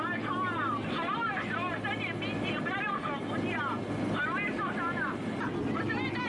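A voice calling out jump instructions and encouragement, heard over the steady drone of a transport aircraft's cabin in flight.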